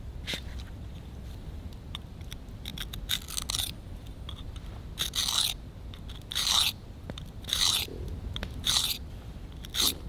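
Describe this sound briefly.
Fixed-blade knife being sharpened on a small hand-held sharpening plate from a wallet sharpener: a series of short scraping strokes, some single and some in quick pairs.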